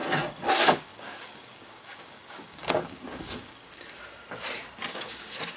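Handling noises at a workbench: a few knocks and rustles, the loudest just before a second in, a sharp click near three seconds, then scraping and rustling around five seconds as a metal sliding caliper is opened and a thin laser-cut plywood sheet is picked up to be measured.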